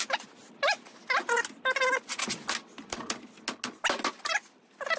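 A quick series of short squeaks, some bending in pitch, mixed with sharp clicks, as a screwdriver works a tight generator mounting screw loose on a 1957 Harley-Davidson flathead engine.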